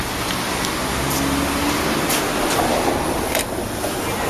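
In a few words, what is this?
traffic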